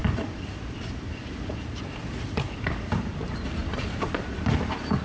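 Sounds of an outdoor basketball game: scattered sharp thuds of the ball bouncing and players' feet landing on the concrete court, the two loudest a little before the end, over a steady low rumble.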